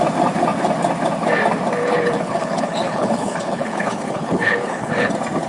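Heavy tractor engine running steadily under load as it tows a large disc plough through scrub, with a dense rattling clatter from the machinery and two brief high squeaks.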